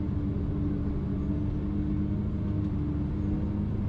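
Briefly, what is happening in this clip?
Tigercat 610E skidder's diesel engine running at a steady speed.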